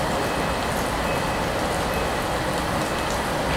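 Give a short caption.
Steady rushing hum of an ICE 3 (DB Class 403) electric high-speed train standing at the platform, its cooling and ventilation fans running at a constant level.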